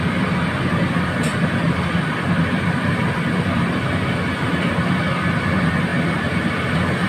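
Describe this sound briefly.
Steady roar of a commercial wok range: high-output gas burners and the kitchen exhaust hood running continuously.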